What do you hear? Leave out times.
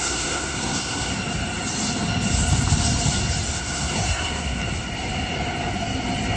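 Sydney Trains Oscar H-set electric multiple unit running close past: wheels rumbling on the rails under a steady high whine.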